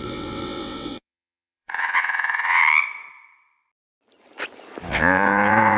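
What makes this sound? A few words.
animal calls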